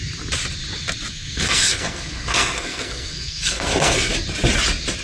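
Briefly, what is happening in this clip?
Gloved hands handling the steel parts of a folding fire pit: scrapes, rustles and light metallic clinks as rods and plates are fitted together.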